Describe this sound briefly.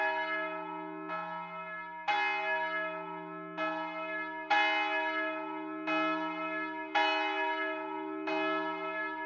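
The 984 kg Jézus Szíve great bell, bronze, cast by László Szlezák in 1927 and pitched on E, swinging on its raised yoke under a linear motor and ringing. After a first stroke that dies away.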